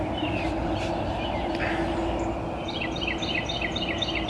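A bird singing a fast run of short repeated chirps, about five a second, starting a little past the middle, over a faint steady hum.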